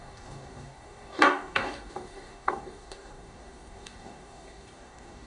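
Pliers and small metal and plastic parts clinking and tapping as they are picked up and handled: a quick run of four sharp clicks, the first the loudest, about one and a half seconds in.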